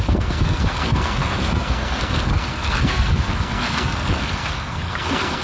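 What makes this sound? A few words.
wind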